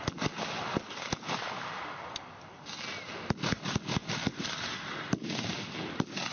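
Small-arms gunfire with blank rounds: rifle shots cracking irregularly, with a quick run of several shots about three and a half seconds in.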